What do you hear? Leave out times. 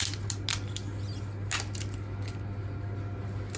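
A first-generation Apple Pencil being handled.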